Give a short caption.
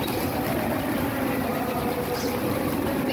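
Flock of pigeons feeding on the ground, their wings flapping as birds take off and land.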